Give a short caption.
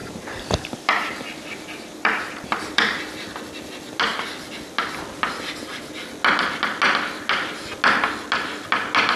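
Chalk writing on a blackboard: a long run of sharp taps and short scratches in quick irregular clusters as each letter is struck and drawn.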